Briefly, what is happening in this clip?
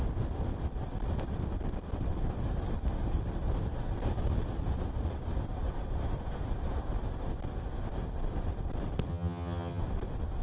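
Car being driven: steady road and wind noise with a low rumble, even throughout.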